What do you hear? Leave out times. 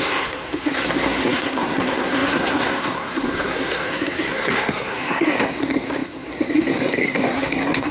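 LandXcape LX790 robotic lawn mower running through tall wet weeds: a steady motor hum that wavers in pitch as the load changes.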